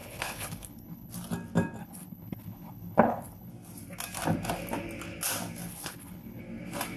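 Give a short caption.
Plastic cling film being pulled off, torn and stretched over a glass bowl by gloved hands, in a series of short crackling, rustling bursts.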